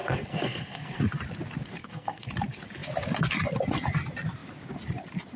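Bison at close range making short, low grunts at irregular intervals, mixed with brief crunching and clicking sounds as they feed.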